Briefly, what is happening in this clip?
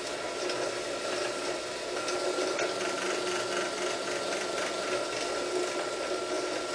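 Benchtop drill press running steadily, its small twist bit drilling screw pilot holes into a wooden rail.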